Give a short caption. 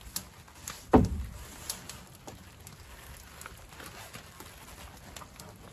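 Irregular wooden knocks and thuds as pine shiplap boards are pushed and knocked into place on a wall.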